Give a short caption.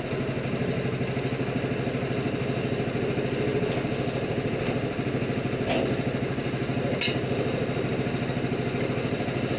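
Portable bandsaw mill's engine idling steadily, with a few separate knocks and clatters as a cedar log is rolled and positioned on the steel mill bed with a cant hook.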